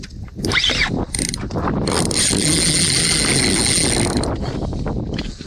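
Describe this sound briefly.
Spinning reel's drag buzzing as a hooked barramundi takes line near the boat, with ratchety clicks of the reel before and after.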